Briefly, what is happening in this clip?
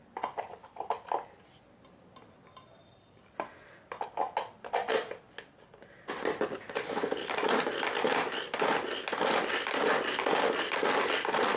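Flipkart SmartBuy pull-cord mini chopper being worked: the cord is pulled and wound back again and again while the blades spin through chunks of onion and green chilli in the plastic bowl.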